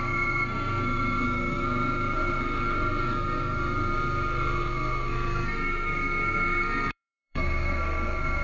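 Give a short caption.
Helicopter cabin noise in flight: a loud, steady engine and rotor noise with a constant high-pitched whine layered over it.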